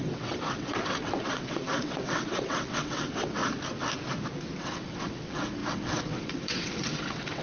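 A hand saw cutting through a linden branch, in quick, even back-and-forth strokes, about four a second. Two sharper clicks stand out, one early and one near the end.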